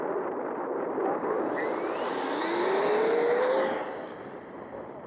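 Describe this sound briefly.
Airflow rushing over the onboard camera of an RC plane in flight.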